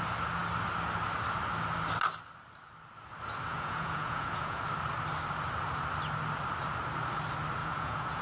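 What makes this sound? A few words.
softball bat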